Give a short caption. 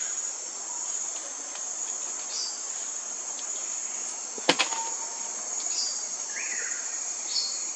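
Steady high-pitched insect chorus.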